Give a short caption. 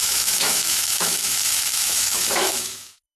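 Chicken, peppers and onion sizzling in hot oil in a wok while a silicone spatula stirs and tosses them, with occasional sharp knocks of the spatula against the pan.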